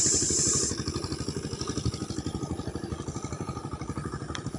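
A small engine idling steadily with a fast, even putter. A brief hiss lies over it in the first second.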